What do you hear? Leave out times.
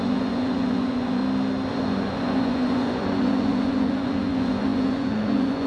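Quadcopter's electric motors and propellers heard from its onboard camera in flight: a steady buzzing hum on two pitches that swap back and forth as the motors change speed, a thin high whine above it, and a rush of air.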